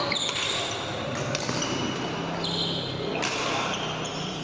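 Badminton rally: rackets hit the shuttlecock several times, and court shoes squeak briefly on the floor between the hits.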